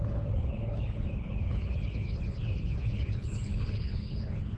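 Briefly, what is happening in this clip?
Outdoor ambience: a steady low rumble with faint high chirping in the background.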